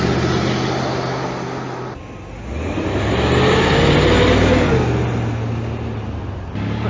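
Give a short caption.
Classic cars driving past one at a time, their engines pulling away and accelerating, in three separate passes.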